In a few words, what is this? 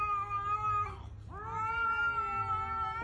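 cat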